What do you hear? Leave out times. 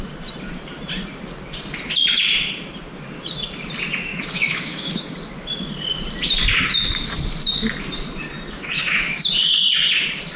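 Birds chirping and calling.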